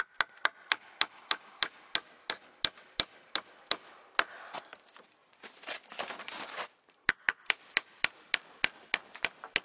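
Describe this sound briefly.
Nails being driven into a birch log with the head of an axe.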